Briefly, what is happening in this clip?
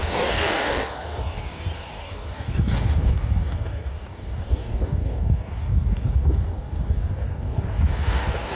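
The brushless electric motor of an Arrma Outcast 6S RC truck whines in repeated bursts as the truck accelerates and runs over dirt, with rising and falling pitch on each burst. A steady low wind rumble on the microphone runs underneath.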